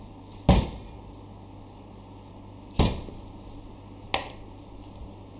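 Three sharp knocks and clatters, the first the loudest, as a large block of beef sirloin is handled on a stainless-steel tray and set down on a plastic cutting board, over a steady low hum.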